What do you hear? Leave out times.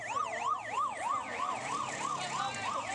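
Police sirens: a fast yelp overlapping a slow wail that falls and rises again.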